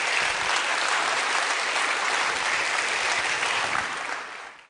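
Audience applauding steadily, then fading and cutting off suddenly near the end.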